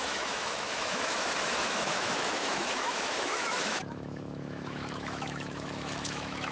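Small waves washing and rushing over a rocky, stony shoreline. About three and a half seconds in, this cuts off abruptly and a quieter scene follows, with a steady low hum under lighter water sounds.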